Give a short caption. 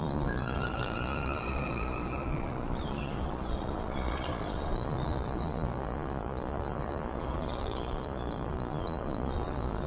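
Outdoor nature sounds.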